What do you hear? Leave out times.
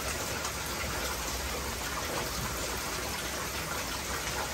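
Heavy rain pouring steadily, an even hiss without a break.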